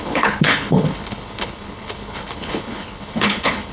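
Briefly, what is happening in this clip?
Felt-tip marker colouring on paper.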